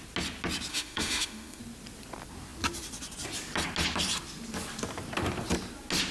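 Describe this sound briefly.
Chalk writing on a blackboard.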